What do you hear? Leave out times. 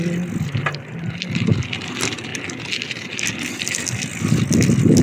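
Bicycle being ridden, with many sharp clicks and rattles from the bike all through.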